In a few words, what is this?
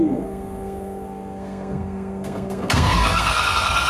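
car engine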